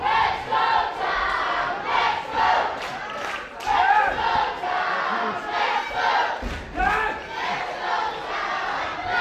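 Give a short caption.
Wrestling crowd shouting together in short, repeated bursts with a chant-like rhythm, many voices at once.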